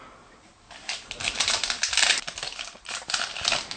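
Light rustling and rapid small clicks of trading cards and a foil card pack being handled as the pack is opened. The patter starts about a second in.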